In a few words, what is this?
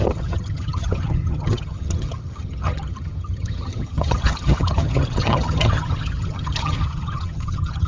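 wind and water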